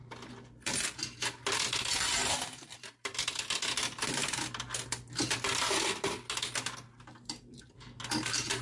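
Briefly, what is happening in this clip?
Quarters clattering in a coin pusher arcade machine: bursts of rapid metallic clinking as coins drop onto the pusher shelves and stacks, separated by short pauses, over a steady low hum.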